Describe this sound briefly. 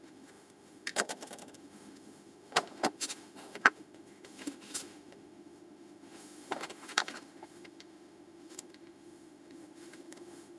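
Small metal clinks and wooden knocks as brass saw screws and a wooden handle are fitted onto a handsaw blade.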